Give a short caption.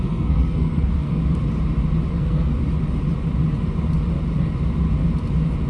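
Airbus A320 cabin noise while taxiing: the steady low rumble of the engines at taxi power and the airframe rolling over the taxiway, heard inside the cabin.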